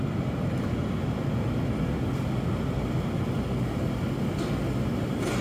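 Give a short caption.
Steady mechanical hum and hiss of a supermarket interior, from refrigerated display cases and ventilation.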